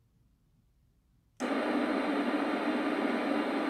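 Homemade regenerative airband receiver, silent at first, then about one and a half seconds in its speaker suddenly opens into a loud, steady hiss. This is the squelch opening as an air traffic control transmission comes on the air, just before the voice is heard.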